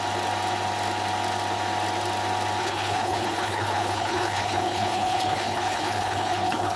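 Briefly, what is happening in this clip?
Milling machine running steadily with a whine from its drive, while a freshly reground end mill takes a side cut in aluminium on its flutes.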